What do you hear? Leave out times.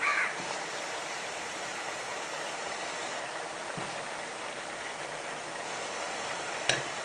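A steady, even hiss with no speech.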